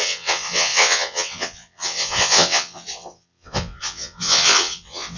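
Plastic shrink-wrap on a trading card box crinkling and tearing as it is pulled off by hand, in irregular crackly bursts with a short pause a little after three seconds and a sharp crackle about a second later.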